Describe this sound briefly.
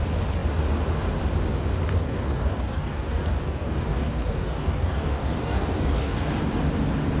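Sportfishing boat's inboard engines droning as it runs in through rough inlet water. The drone comes and goes over a steady rush of breaking surf.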